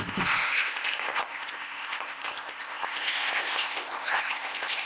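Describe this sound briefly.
Water sloshing and splashing without pause.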